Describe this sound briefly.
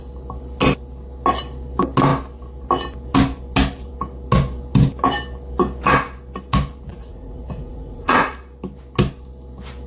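Chef's knife chopping garlic cloves on a wooden cutting board.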